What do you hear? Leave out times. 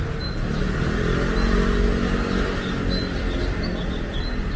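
Street traffic going by.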